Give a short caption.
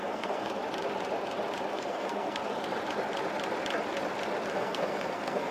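Massey Ferguson 260 Turbo tractor's diesel engine running steadily, driving a tubewell pump through its rear PTO shaft, with faint repeated ticks over the engine noise.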